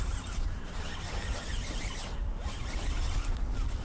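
Wind buffeting the microphone: an uneven low rumble with a light hiss over it.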